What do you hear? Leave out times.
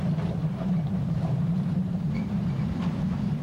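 Truck driving along a rough dirt and gravel road: a steady low engine and road rumble with rattling and jolting from the uneven surface.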